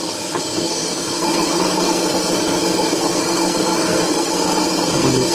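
Benchtop drill press running, its bit drilling out the holes in a 3D-printed plastic part to final size. A steady motor hum that gets louder about one and a half seconds in.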